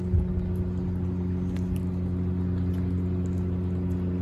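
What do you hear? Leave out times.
Cat chewing and biting a raw fish, with small clicks here and there, over a steady low mechanical hum.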